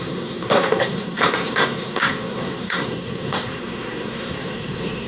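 Stretchy slime being handled over a plastic bowl, giving about six sharp little clicks and pops spread over some three seconds.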